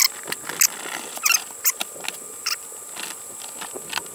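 Fillet knife cutting along a northern snakehead's body on a plastic cutting board: irregular crunching clicks and scrapes as the blade works through skin and rib bones, louder in the first two seconds and lighter afterwards.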